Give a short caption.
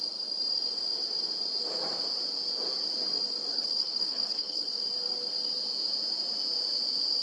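Steady, high-pitched drone of insects calling in the woodland, unbroken and level throughout.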